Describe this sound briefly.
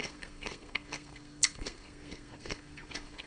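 A person chewing a mouthful of food close to a small microphone.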